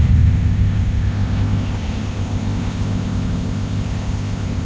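Small-block GM V8 with headers and dual exhaust idling steadily at an even, unchanging pace.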